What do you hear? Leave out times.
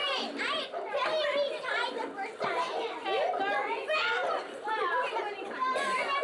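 Children's chatter: several young children talking and calling out over one another, with no single voice standing out.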